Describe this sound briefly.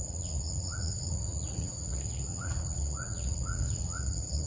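Insects chirring steadily and high.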